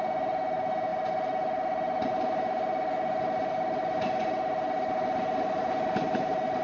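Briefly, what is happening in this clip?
JR Kyushu 883 series electric train running past.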